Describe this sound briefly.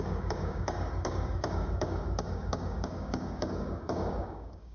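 A hammer tapping shim shingles in behind a door's hinge jamb.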